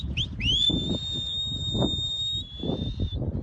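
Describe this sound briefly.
A person whistling high to call goats.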